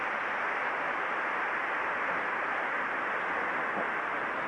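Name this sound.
audience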